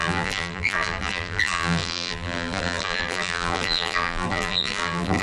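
Irregular metallic clicks and clanks from an engine hoist and its lifting chains as the engine hanging from them is shifted.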